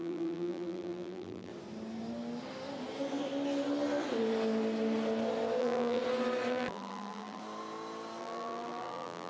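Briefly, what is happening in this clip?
BMW 320si touring car's four-cylinder racing engine at speed on a wet track.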